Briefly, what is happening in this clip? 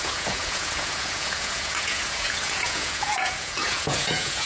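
Sauce sizzling and bubbling in a wok, a steady hiss that slowly builds.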